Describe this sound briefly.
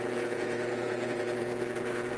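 Drill press motor running steadily, spinning a four-pin shotshell roll crimper down onto the mouth of a 12-gauge hull to form a roll crimp.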